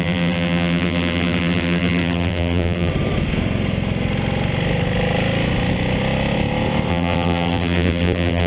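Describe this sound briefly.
Ducati Multistrada 1200S's L-twin engine running at road speed, heard from on the bike under a steady rush of wind noise. Its pitch rises and falls again and again as the throttle opens and closes through the curves.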